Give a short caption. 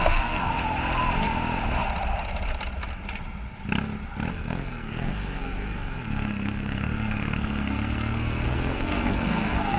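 BMW F800GS's parallel-twin engine running on the move, its pitch rising and falling with the throttle over a steady low rumble.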